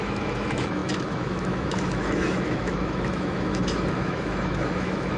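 Steady machine hum and hiss, with a few faint clicks.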